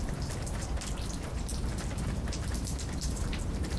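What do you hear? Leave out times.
Light rain: sparse, faint raindrop ticks landing at irregular intervals.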